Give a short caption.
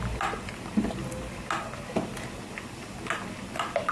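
Metal fork clinking against a glass bowl while whisking coconut milk powder into hot water.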